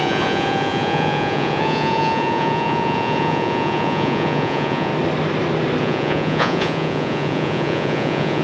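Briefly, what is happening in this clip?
Semi-truck diesel engine idling steadily.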